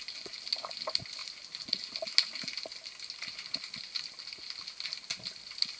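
Underwater ambience heard through a camera housing: a steady hiss with dense, irregular crackling and clicking, and a few sharper knocks.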